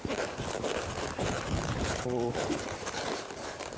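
A horse's hoofbeats on soft arena dirt, irregular and muffled, as it lopes and turns around a barrel. A short voice sound comes a little past halfway.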